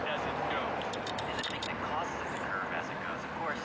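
Indistinct voices over a steady background of outdoor noise, with a few short clicks a little over a second in.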